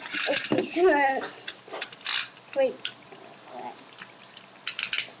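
A handful of sharp plastic clicks and rattles, the loudest about two seconds in and a quick cluster near the end: Beyblade tops and launchers being handled and readied for a launch, with laughter at the start.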